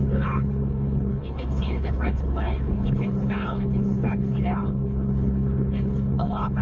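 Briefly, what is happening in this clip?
Volkswagen GTI's big-turbo four-cylinder engine heard from inside the cabin, pulling up through the gears.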